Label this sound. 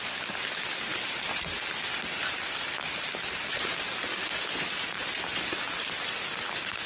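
rain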